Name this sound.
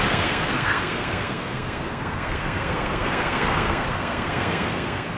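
ocean waves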